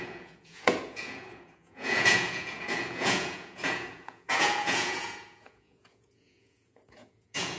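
Kitchen knife cutting through a soft cake and scraping and knocking on the plate beneath, in several strokes with a quiet pause late on.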